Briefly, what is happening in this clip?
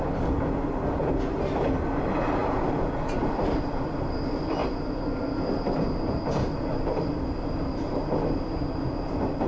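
KiHa 110 series diesel railcar running, heard from inside the car: a steady diesel engine hum under rolling noise.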